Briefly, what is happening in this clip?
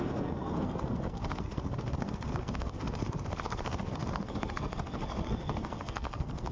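Wind buffeting the skydiver's camera microphone during parachute canopy flight.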